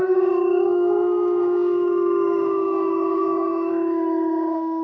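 Timber wolf howling: one long, steady held howl that rises slightly at first and begins to fall in pitch right at the end.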